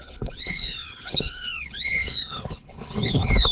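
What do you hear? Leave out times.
Several very young kittens mewing for help without a break, with shrill, high-pitched cries.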